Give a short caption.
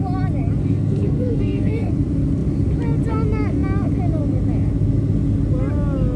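Turbofan airliner heard from inside the cabin during takeoff and climb: a steady, deep engine and airflow roar, with indistinct voices over it at times.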